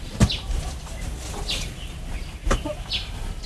Shueilin Township, Yunlin - Small village
Crowing sounds, Birds singing, My hometown, Rode NT4+Zoom H4n
雲林縣(Yunlin County), 中華民國, 14 January 2012, 07:23